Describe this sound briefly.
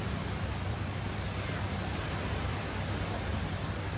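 Steady wash of small surf waves with wind on the microphone, and a low steady hum underneath.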